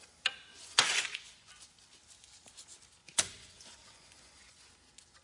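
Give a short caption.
Metallic clinks, scrapes and knocks of a steel pry bar working against a semi truck's drum-brake shoes and springs, scattered through.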